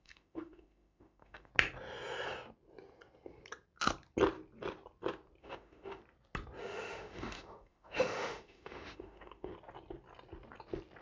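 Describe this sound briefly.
A person eating grilled fish and spaghetti, chewing with irregular crunches and many short wet mouth clicks.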